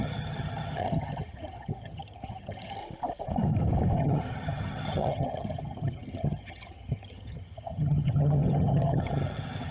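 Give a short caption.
A diver's exhaled breath bubbling out of an underwater breathing regulator, heard from underwater.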